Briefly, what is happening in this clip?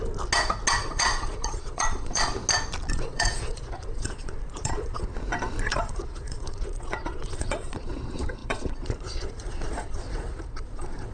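Metal fork clinking and scraping against a ceramic bowl as noodles are stirred and twirled.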